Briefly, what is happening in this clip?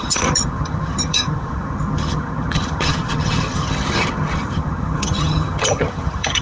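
Metal hand tools and parts clinking and clicking as they are handled, a few strikes ringing briefly, over a steady low hum.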